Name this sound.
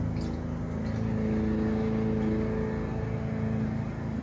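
engine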